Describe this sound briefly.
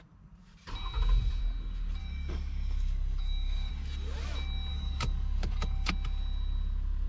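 A couple of sharp knocks.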